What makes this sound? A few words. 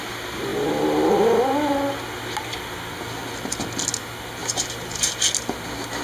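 cat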